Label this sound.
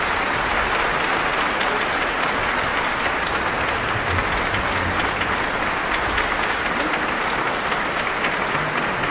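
applause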